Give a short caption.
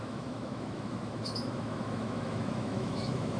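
Road traffic: a heavy diesel truck's engine running with steady low engine tones and tyre noise, and motorcycles passing.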